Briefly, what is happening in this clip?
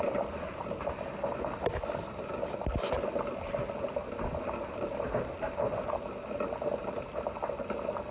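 A steady hum in a kitchen, with scattered clicks and knocks.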